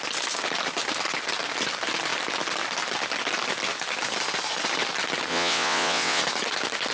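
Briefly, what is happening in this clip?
Steady rain pattering on the tent shelter's fabric.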